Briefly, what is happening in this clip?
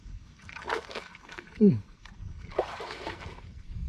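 Rustling and brushing through wet undergrowth.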